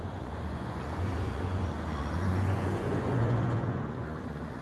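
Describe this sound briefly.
Steady road traffic noise from passing cars.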